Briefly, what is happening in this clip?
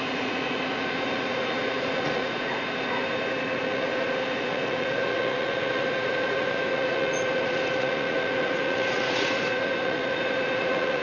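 A steady machine hum with two steady whining tones over a constant noise.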